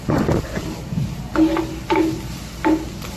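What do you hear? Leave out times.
Spatula clacking and scraping against a nonstick frying pan as sliced onion and garlic are stirred, with a faint sizzle underneath. The clacks come irregularly, in clusters.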